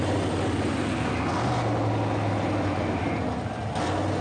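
Engine of a lifted off-road 4x4 running at a steady speed.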